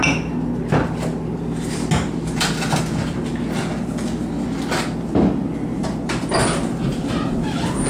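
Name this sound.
ramekins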